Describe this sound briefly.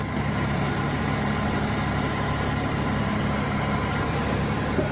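Automatic toilet-roll bundling and packing machine running: a steady mechanical hum with a high whine, broken by occasional sharp clicks.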